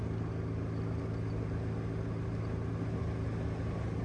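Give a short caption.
El Lobo buggy cruising at about 60 mph on the freeway: its engine runs at one steady pitch under road noise.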